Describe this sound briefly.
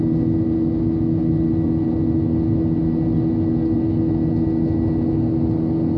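Airliner cabin noise in flight: the steady drone of the engines and rushing air, with a constant low hum and a faint high whine held throughout.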